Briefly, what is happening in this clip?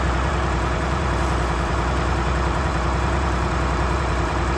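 Truck engine idling steadily, heard close up from underneath.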